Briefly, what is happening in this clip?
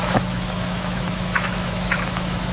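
Steady low hum and hiss from an old 1940s film soundtrack, with a few faint ticks.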